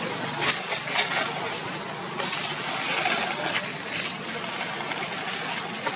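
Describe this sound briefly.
Steady outdoor background noise.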